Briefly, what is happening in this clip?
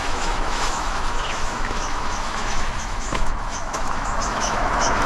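Footsteps on grass, with irregular light clicks and rustling, over a steady low rumble of wind on the microphone.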